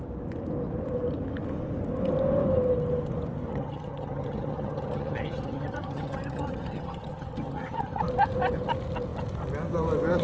wind in fence on Templehof airfield